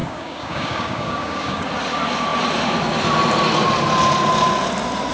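A Cessna 152's four-cylinder piston engine and propeller droning as the plane flies by low, growing louder, with a whine that slowly drops in pitch.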